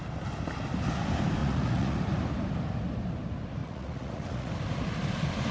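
Wind buffeting the microphone with a low rumble, over surf washing on the shore; the wash swells twice, about a second in and near the end.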